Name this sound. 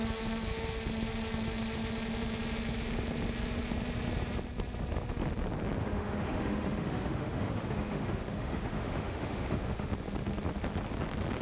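drone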